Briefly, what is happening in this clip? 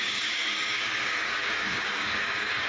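Loud, steady machine whir and hiss.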